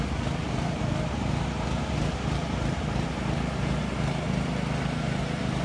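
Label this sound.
power trowel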